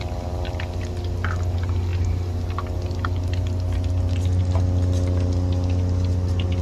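Hot frying oil in a wok bubbling and crackling with scattered small pops as fried chicken feet and giblets are lifted out on a perforated metal ladle. A steady low hum runs underneath.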